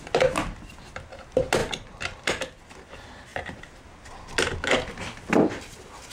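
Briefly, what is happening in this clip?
Irregular clicks, knocks and clatter of hand tools working the boot clips off an ATV drive axle's outer CV joint held in a bench vise, with metal parts handled and set down on the bench.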